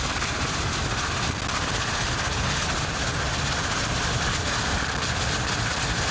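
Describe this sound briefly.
Union Pacific 844, a 4-8-4 Northern steam locomotive, running at speed, heard from a car pacing it, mixed with the car's steady road and wind noise.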